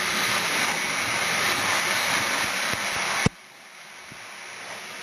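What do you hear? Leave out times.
Electric train running at speed on a main line, heard from the front cab: a steady rushing noise of wheels on rails and passing air.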